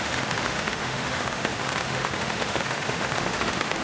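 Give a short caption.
Steady heavy rain, an even hiss throughout.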